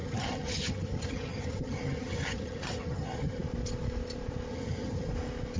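Steady hum of a small AC axial muffin fan, with a paper towel rustling and light handling knocks here and there, mostly in the first half.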